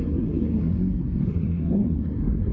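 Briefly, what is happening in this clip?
Suzuki sport bike's engine running steadily at idle or low speed, a constant low rumble heard from the rider's seat.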